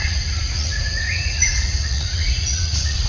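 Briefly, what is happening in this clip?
Forest ambience: insects droning in two steady high tones, with short bird chirps scattered throughout over a low steady rumble.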